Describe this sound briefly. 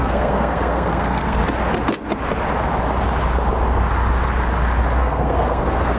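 Steady noise of road traffic from cars passing on the road.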